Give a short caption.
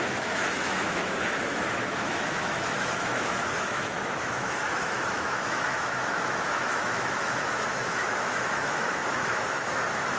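Kamdhenu maize sheller with a cob conveyor running steadily under load, a loud continuous mechanical rattle with shelled corn kernels pouring out of its chute.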